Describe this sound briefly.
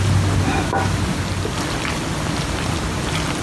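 Wooden spoon stirring and spreading sauced fusilli pasta in a glass baking dish. A few sharp knocks and clicks of the spoon against the dish ring out.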